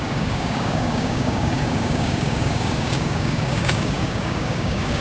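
Steady outdoor background noise with a low rumble, and a few faint clicks about three and four seconds in.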